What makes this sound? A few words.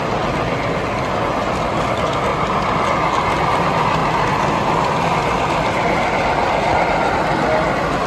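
model train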